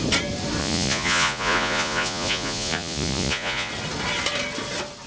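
A steam locomotive fireman's coal shovel scraping and clanking as coal is scooped and thrown into the firebox, in a run of irregular scrapes and knocks over a steady rushing noise from the cab.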